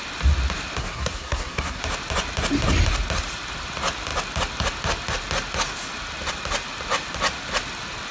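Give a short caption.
Scissor point scratching quick strokes through the black top layer of a wax-crayon scratch drawing: a run of short, rapid scratches.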